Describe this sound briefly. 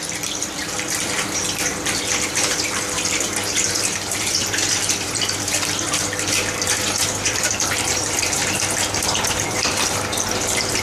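Water trickling and dripping down an Azul Macaubas quartzite column fountain into its stone basin of quartz pebbles.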